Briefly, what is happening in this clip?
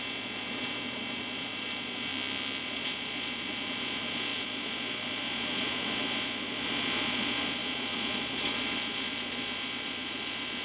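Electric welding set humming steadily.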